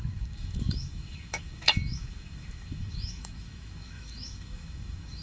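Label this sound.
bird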